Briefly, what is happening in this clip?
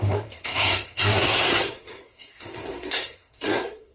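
Milwaukee cordless drill/driver run in about five short bursts.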